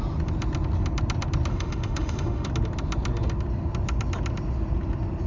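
Road vehicle running, heard from inside its cabin: a steady low engine and road rumble with a rapid, regular ticking rattle over it.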